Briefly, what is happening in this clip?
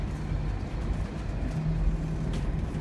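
Inside a Scania K230UB Omnilink single-decker bus: its rear-mounted 9-litre five-cylinder diesel engine runs with a steady low drone.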